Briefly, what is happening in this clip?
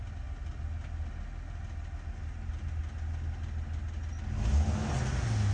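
Freshly rebuilt flathead six of a 1951 Dodge B3B truck, heard from inside the cab, running with its speed rising and falling several times.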